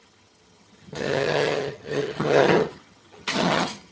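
Rustling and scraping of potting soil and a terracotta pot being handled while a plant cutting is potted up, in three bursts about one, two and three seconds in.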